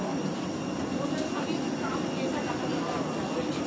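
Steady airport ambience: a constant low drone of machinery with indistinct people's voices in the background.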